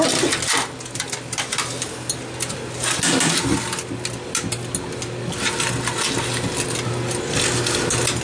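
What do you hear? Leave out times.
Scattered metallic clinks and clatters of long steel tongs and parts being handled at an open electric heat-treat furnace, over a steady low hum.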